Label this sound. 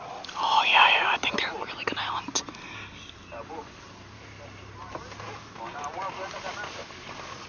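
whispering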